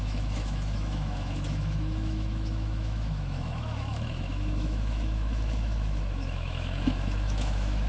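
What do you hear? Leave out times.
Kubota MU4501's four-cylinder diesel engine running steadily while pulling and driving a round baler.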